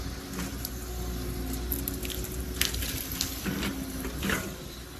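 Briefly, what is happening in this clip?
Cat 314 excavator working as it clears trees: its diesel engine runs with a steady hum and a steady tone, broken by several sharp cracks and snaps of wood as trees and branches are pushed over and torn out.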